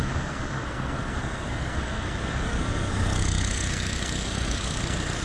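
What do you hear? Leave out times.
Road traffic noise heard from a moving bicycle.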